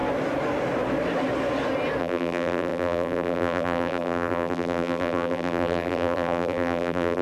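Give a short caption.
Several two-stroke motocross bikes racing on an indoor supercross dirt track, their engines overlapping into a dense drone.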